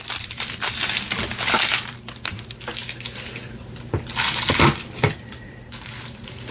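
Clear plastic wrapping on a table tennis blade crinkling as the blade is handled, loudest in the first few seconds, then a few light knocks about four to five seconds in.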